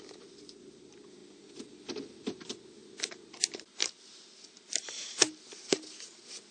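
A car's engine idling, heard from inside the cabin, under a run of sharp clicks and small rattles as the parked car is shut down. The engine hum stops about four seconds in, and two loud clicks follow.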